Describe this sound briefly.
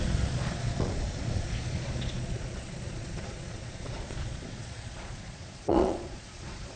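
Steaks, vegetables and butter sizzling in a hot pan being flambéed with Pernod.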